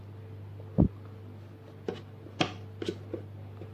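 Hands handling an empty paperboard box tray on a table: a dull thump about a second in, then a handful of short sharp taps and clicks. A steady low hum runs underneath.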